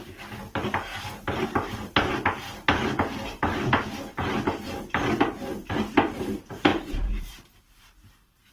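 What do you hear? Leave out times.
Long thin wooden rolling pin (oklava) rolling börek dough back and forth on a round wooden board.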